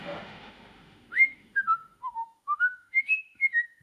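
A rumbling noise dies away over the first second, then a person whistles a short tune of about ten quick notes that rise and fall, each note sliding up into place.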